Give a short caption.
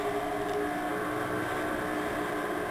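Motorboat engine running steadily under way, with the rush of water and wind over the hull.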